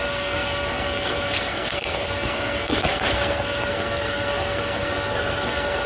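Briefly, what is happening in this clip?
Sovol SV02 3D printer's hotend fan running with a steady hum.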